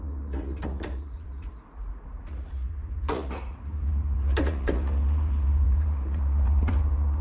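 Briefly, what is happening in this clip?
Truck's power liftgate lowering.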